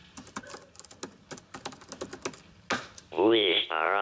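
Typing on a laptop keyboard: quick, irregular key clicks for about three seconds, ending with one sharper keystroke.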